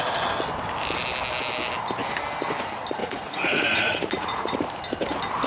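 A flock of sheep bleating: three separate bleats, each under a second, over a steady scatter of small knocks.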